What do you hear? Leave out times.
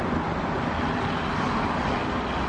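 Steady road traffic noise from cars on the bridge roadway beside and below the walkway: an even, unbroken wash of tyre and engine sound.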